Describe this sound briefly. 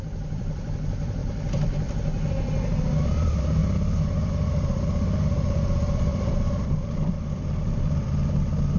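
Motorcycle engine running under way on a dirt and gravel track, its pitch rising and falling several times as the throttle and gears change, over a steady low rumble of wind and road noise.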